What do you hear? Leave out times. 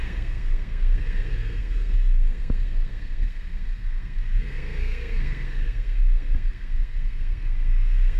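Yamaha MT-07 parallel-twin engine rising and falling in pitch again and again as the throttle is opened and rolled off at low speed in traffic, over a steady low rumble. One sharp click sounds late on.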